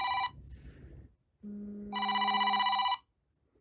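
Telephone ringing for an incoming call: a short ring, then a longer trilling ring about two seconds in, with a low hum starting just before it.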